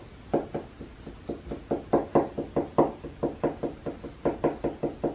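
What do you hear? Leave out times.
Marker tip tapping dots onto paper over a wooden tabletop.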